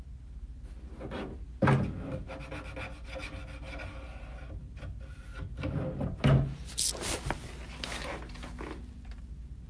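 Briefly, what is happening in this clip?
Hands working at a wooden desk drawer: intermittent rubbing and scraping broken by sharp wooden knocks.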